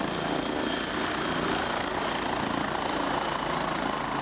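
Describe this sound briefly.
Air ambulance helicopter on the ground with its turbine engine and rotor running: a loud, steady rush of rotor noise with a high turbine whine that slowly falls in pitch.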